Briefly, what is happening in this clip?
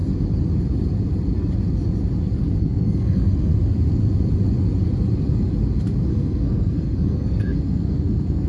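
Steady low rumble of a jet airliner heard from inside the cabin on its landing approach: engine and airflow noise, with a faint high whine over it.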